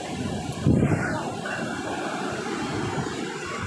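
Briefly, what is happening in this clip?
Ocean surf washing up a sandy beach as a steady rush.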